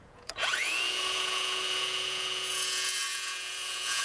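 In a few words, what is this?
circular saw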